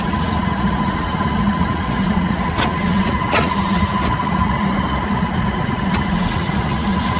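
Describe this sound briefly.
Krone Comprima CF 155 XC round baler mechanism running with its chamber rollers turning as net wrap is fed. It makes a steady whine over a regular pulsing throb.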